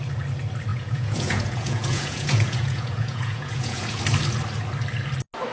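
Tap water running from a faucet into a stainless steel sink, with surges of splashing as a baby chimpanzee bathes under the stream. It cuts off abruptly near the end.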